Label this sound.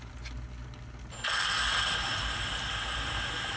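boiling water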